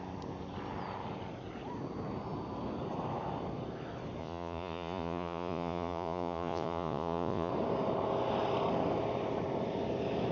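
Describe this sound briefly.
Antonov An-2 biplane's nine-cylinder radial engine and propeller droning steadily in flight.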